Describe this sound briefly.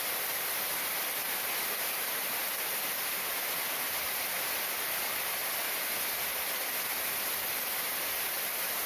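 Heavy rain falling on a corrugated metal roof and pouring off its edge, a loud, steady hiss with no let-up.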